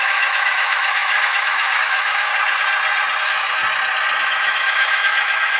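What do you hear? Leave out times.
Model Fowler diesel shunter in O gauge running steadily as it shunts tank wagons: an even, thin mechanical engine sound with several steady tones, heard as from a small speaker.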